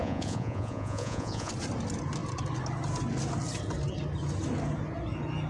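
Dobaz pigeons cooing softly, with scattered faint clicks.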